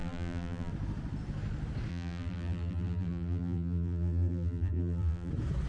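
Busy street traffic, with motorbike and car engines running and passing close by; it gets louder about two and a half seconds in.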